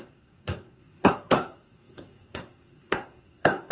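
Hand claps beating out a short rhythm, about nine claps at uneven spacing: a rhythm clapped as a call for listeners to clap back.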